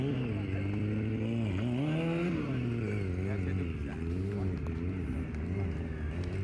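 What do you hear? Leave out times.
Sport motorcycle engine revving up and down as the stunt rider works the throttle through a wheelie.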